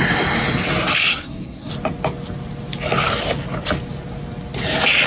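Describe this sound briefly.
Turntable under a freshly poured acrylic canvas being turned by hand: rubbing and scraping.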